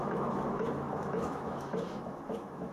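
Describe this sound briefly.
Hand screwdriver and screws at work as a toilet pan is screwed down to the floor.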